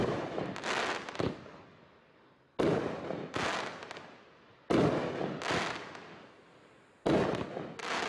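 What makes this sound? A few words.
fireworks cake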